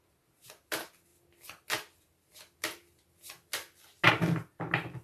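A deck of oracle cards being shuffled and handled: about eight short, sharp card snaps and taps, spaced irregularly over the first four seconds.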